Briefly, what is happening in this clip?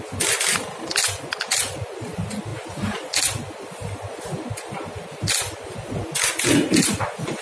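Camera shutters clicking at irregular moments, one at a time and in quick runs, over a quiet room.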